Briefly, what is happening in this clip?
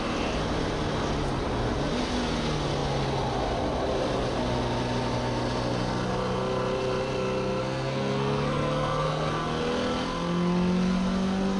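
FiA-spec MGB race car's four-cylinder B-series engine running hard at racing speed, heard from on board. The engine note climbs through the revs and drops sharply several times as the driver shifts gear and brakes for corners.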